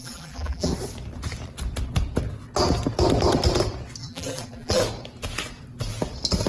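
Pastry blender cutting butter into a crumb topping in a stainless steel bowl: irregular clicks, taps and scrapes of the metal blades against the bowl, busiest and loudest about two and a half seconds in.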